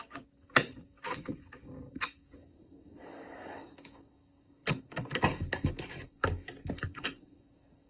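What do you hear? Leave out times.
Irregular clicks, scrapes and light knocks of a Phillips screwdriver and hands working on particleboard flat-pack furniture parts, in clusters with short pauses between them.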